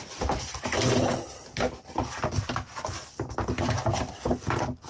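Sheets of card file folder being handled and laid out flat on a cutting mat: irregular rustles, slides and light taps of card.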